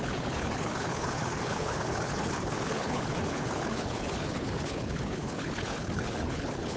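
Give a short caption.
Class 37 diesel locomotive 37714 working hard under load, its English Electric V12 engine running with a steady drone and rush of wind and rail noise, heard from an open coach window.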